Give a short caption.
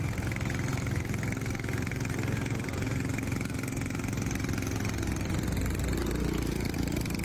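Small engine of a motorized banca boat running steadily as the boat passes along the river.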